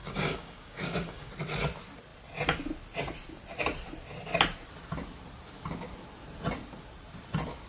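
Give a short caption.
Hand-pushed wood chisels paring chestnut wood.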